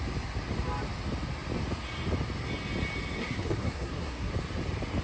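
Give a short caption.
Interior noise of a moving bus: a steady low engine and road rumble with traffic around it.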